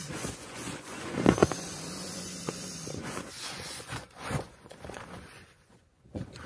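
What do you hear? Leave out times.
Rustling and crinkling of tent nylon and a sleeping pad and stuff sack being handled.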